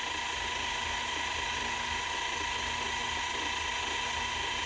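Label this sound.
milling machine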